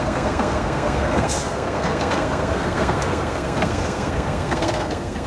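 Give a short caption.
Heavy vehicles and machinery running in a coal-mine yard, a continuous industrial rumble.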